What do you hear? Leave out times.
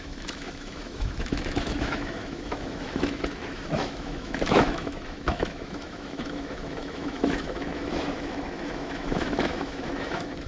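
Mountain bike being ridden over a trail.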